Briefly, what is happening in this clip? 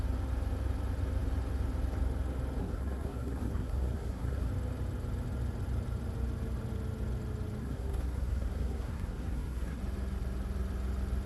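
Cessna Citation business jet's turbofan engines on approach, heard from a distance.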